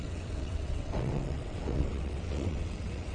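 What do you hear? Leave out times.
Heavy diesel trucks running at a ferry's vehicle ramp.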